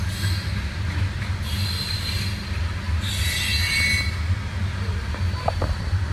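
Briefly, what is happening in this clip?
Train rolling past with a steady low rumble and several bursts of high-pitched wheel squeal.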